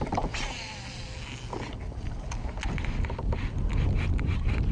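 Kayak under way on a Torqeedo electric motor: a steady rush of water and wind buffeting the microphone, growing louder in the second half, with a few sharp clicks.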